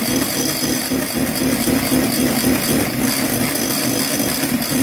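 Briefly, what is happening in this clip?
Electric hand whisk running steadily in a mixing bowl, beating caster sugar into stiffly whipped egg whites as the meringue turns glossy.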